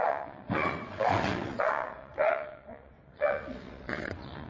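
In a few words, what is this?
dog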